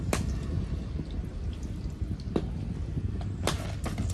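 Hot cooking oil in an iron kadai over a wood fire, spitting with three sharp pops over a low, steady rumble: the oil has come up to frying heat.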